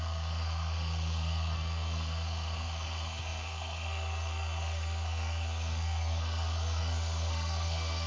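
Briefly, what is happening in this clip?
Rupes Bigfoot dual-action polisher running steadily with a low hum, buffing a gloss black car panel with a small pad.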